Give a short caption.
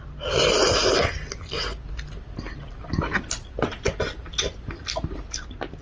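A person eating ramyeon noodles.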